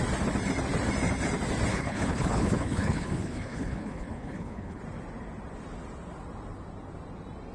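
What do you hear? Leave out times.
Sapsan high-speed electric train (Siemens Velaro RUS) passing a platform at speed.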